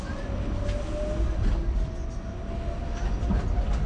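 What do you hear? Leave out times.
New York City subway car running, heard from inside the car: a steady low rumble from the wheels and track.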